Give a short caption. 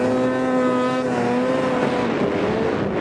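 Snowmobile engine running at trail speed, its pitch rising and falling as the throttle is eased and opened again, several times over.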